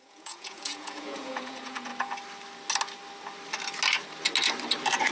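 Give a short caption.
Light metal clicks and knocks as a steel bush is handled and set in a machine vice.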